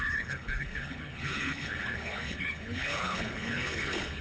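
Racing snowmobiles' two-stroke engines revving up and down as the sleds take the jumps, a whine that keeps rising and falling in pitch.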